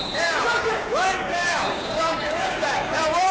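Several voices shouting and yelling encouragement over the steady chatter of a crowd in a large gym.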